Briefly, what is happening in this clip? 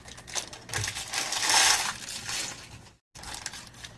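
Trading-card pack wrappers crinkling and tearing as Panini Select football hobby packs are opened and the cards handled, an irregular rustle with small clicks.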